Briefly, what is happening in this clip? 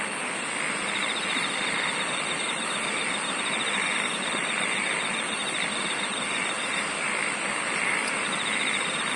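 A chorus of singing insects.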